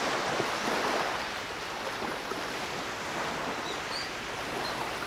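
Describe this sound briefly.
Shallow waves washing up a sandy beach.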